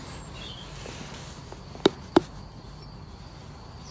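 Two light clicks of a small drinking glass being handled and tipped over a palm, about halfway through and a third of a second apart.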